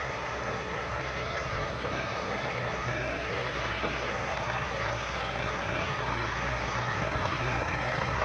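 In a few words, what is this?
tractor engine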